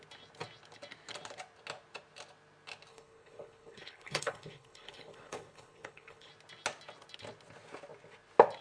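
Scattered light clicks and taps of a smartphone and its small parts being handled on a tabletop during disassembly: screwdriver, screws and plastic casing knocking and clicking. A few sharper clicks come in the last few seconds.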